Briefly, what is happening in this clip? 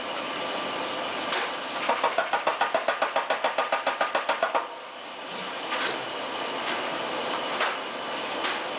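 Green sand moulding machine at work: steady hissing foundry noise with scattered knocks and clatters.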